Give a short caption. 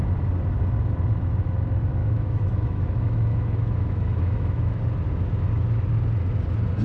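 A small vehicle driving across grass at a steady pace, its motor a steady low rumble with a faint high whine.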